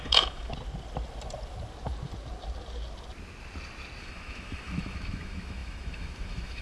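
Steady low rumble of wind and water around a small open boat, with a single sharp knock about half a second in. A faint, high, steady whine joins from about three and a half seconds in.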